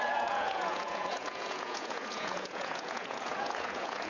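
Audience applauding, with voices calling out over it in the first second.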